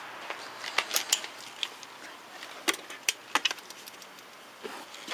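Scattered light clicks and clinks of small hard objects being handled, coming irregularly in short clusters over a faint steady hiss.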